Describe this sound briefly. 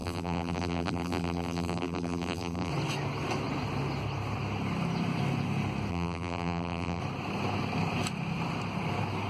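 Farm tractor's diesel engine running steadily while it moves with a heavy engine block slung from its rear.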